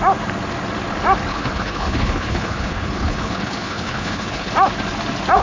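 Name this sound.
animal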